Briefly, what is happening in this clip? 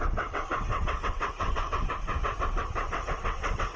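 Saddle-tank steam locomotive working a passenger train, its exhaust beating in a quick, even rhythm over a low rumble of the train on the rails.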